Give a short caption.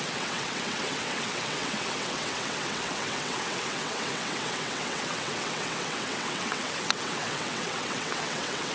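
Steady rush of running stream water.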